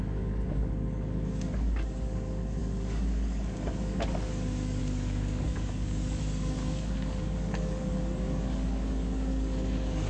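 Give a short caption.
New Holland Kobelco E50.2 mini excavator working, heard from inside its cab: the engine runs steadily under load, its pitch shifting as the boom and bucket move. There are scattered knocks.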